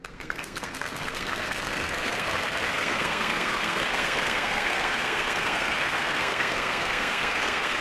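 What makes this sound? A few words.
applause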